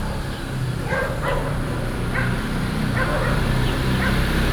坪頂國小, Tamsui Dist., New Taipei City - In the morning
In the morning, Birds singing, traffic sound, Binaural recordings, Sony PCM D50 + Soundman OKM II
New Taipei City, Taiwan, 3 June 2012